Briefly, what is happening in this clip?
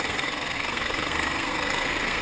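Four-stroke kart engine running at speed, heard from an onboard camera on the kart, the sound swelling and easing as it goes.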